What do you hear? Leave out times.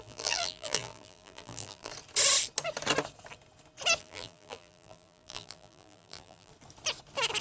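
Hand work in an engine bay.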